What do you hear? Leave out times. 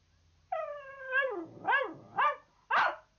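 Sealyham terrier yelping: a run of short, sharp yelps mixed with longer cries that waver in pitch, coming in bursts with brief pauses between them.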